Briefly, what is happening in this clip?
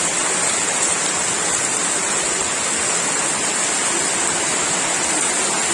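Heavy monsoon downpour: a steady, unbroken hiss of rain falling on trees, grass, concrete and puddles.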